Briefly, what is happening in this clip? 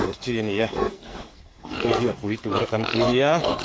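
Domestic pigs grunting in their pen, under a man talking.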